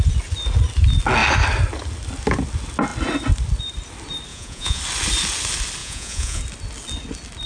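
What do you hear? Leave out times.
Steak sizzling faintly on the hot steel of an old military folding spade over embers, with soft handling noise.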